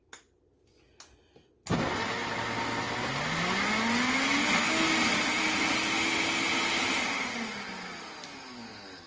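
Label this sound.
blender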